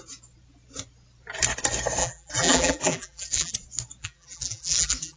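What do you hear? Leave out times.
Paper and cereal-box cardboard being handled and taped by hand: a few light clicks.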